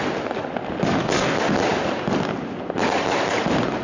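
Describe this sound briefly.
Herlat Kracherblitz fireworks going off in a dense, unbroken barrage of shots, bangs and crackling bursts.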